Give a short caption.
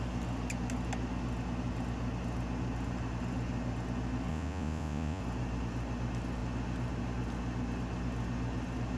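Steady low machine hum, like a fan or air-conditioning unit running, unchanging in level throughout.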